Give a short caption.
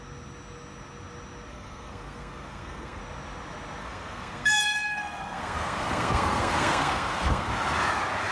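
Container freight train running through the station.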